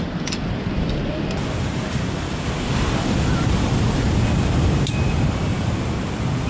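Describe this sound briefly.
Heavy wind buffeting the microphone in a steady low rumble.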